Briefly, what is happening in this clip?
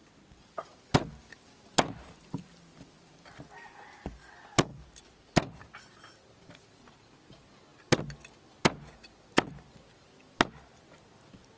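A heavy cleaver chopping a snake into chunks on a round wooden chopping board.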